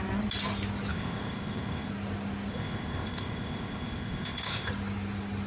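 Metal slotted spoon clinking against an enamel pot while stirring shrimp in water: two sharp clinks, about half a second in and again about four and a half seconds in, with a fainter tap between them. A steady low hum runs underneath.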